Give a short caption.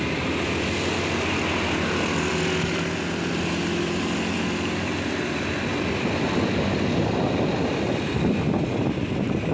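Motorcycle at cruising speed: wind buffeting the microphone over the steady running of its engine.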